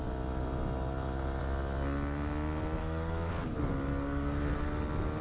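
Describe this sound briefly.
Yamaha WR250 supermoto's single-cylinder four-stroke engine pulling through the gears, exhaust open with the dB killer removed.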